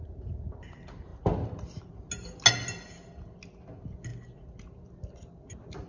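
A monkey eating from a dish: scattered small taps and clinks of tableware, with a dull knock about one and a half seconds in and a sharp, ringing clink about a second later.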